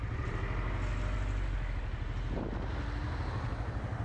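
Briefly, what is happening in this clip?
Suzuki GSX-R sport motorcycle engine idling with a steady, even pulse while the bike waits at a light.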